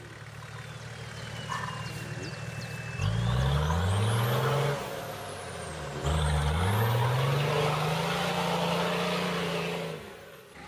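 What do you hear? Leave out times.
Nissan Patrol Y61 turbo-diesel engine revving hard in repeated bursts, its pitch rising and falling as the four-wheel drive claws up steep banks, with a high turbo whistle that spools up and down with the revs.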